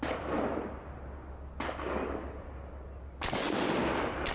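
Semi-automatic AR-15-style rifle fired prone: two single shots about a second and a half apart, each with a ringing echo, as test shots to check the optic's zero after a windage adjustment. From about three and a half seconds in, the shooting turns louder and denser as the audio is fast-forwarded.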